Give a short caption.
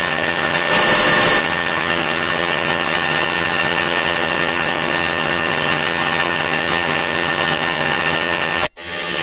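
Metal lathe running steadily with a constant high whine.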